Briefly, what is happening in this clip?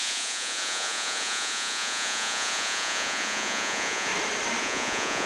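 New York City subway train moving off along the far track of an underground station: a steady rushing of wheels and motors on the rails.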